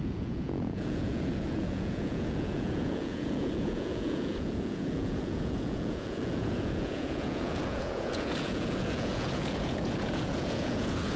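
Steady, loud wind rumble on the microphone over the rush of ocean surf washing up the beach.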